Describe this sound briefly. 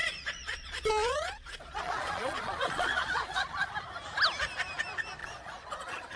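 Snickering laughter, a run of quick breathy giggles.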